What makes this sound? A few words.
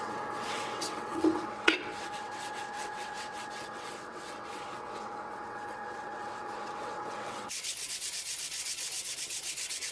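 sanding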